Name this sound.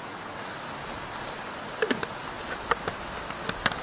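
cooking gear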